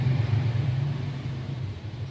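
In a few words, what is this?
rumble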